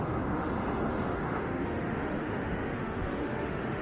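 Steady rush of ocean surf breaking and washing around a wader, with a low wind rumble on the microphone.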